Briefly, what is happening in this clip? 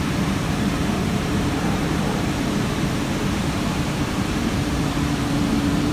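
Steady drone and hiss of grain-handling machinery running, feeding grain out of an overhead spout onto a heap, with a low hum that fades in and out.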